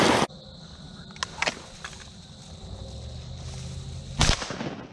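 A single shotgun shot about four and a half seconds in, a sharp crack with a short echoing tail. Before it, a loud rushing noise cuts off abruptly about half a second in, and there are two faint clicks.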